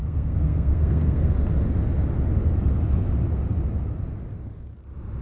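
Wind buffeting the microphone: a low rumble that swells and eases, falling away briefly near the end.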